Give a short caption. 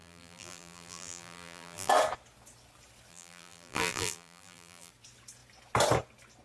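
Dishes and utensils being handled while washing up at a kitchen sink.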